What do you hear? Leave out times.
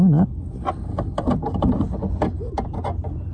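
Irregular clicks, taps and rattles of hands working loose a taillight mounting bolt in a Volvo C30's boot, metal and plastic knocking against the trim.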